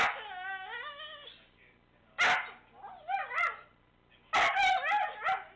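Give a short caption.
Two dogs play-wrestling and vocalizing loudly.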